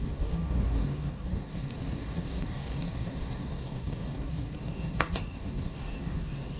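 Eggs and cha-om shoots frying in oil in a pan: a steady sizzle with fine crackling. Two sharp clicks come close together about five seconds in.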